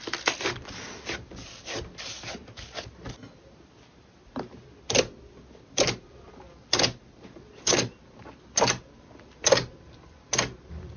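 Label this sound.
slime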